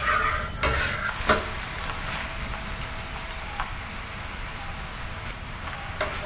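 Paratha frying on a flat iron tawa, a steady sizzle, with a slotted metal spatula clicking and scraping against the griddle a few times as it is pressed and turned.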